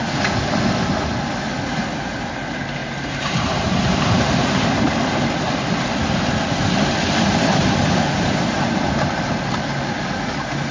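Sea waves washing on a rocky shore, with wind on the microphone; the wash grows louder about three seconds in.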